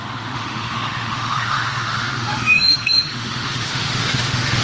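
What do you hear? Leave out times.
Miniature ride-on steam locomotive approaching round a curve and passing close by.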